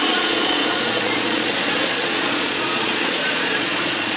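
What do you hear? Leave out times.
Steady whooshing machine noise with a faint low hum, unchanging throughout.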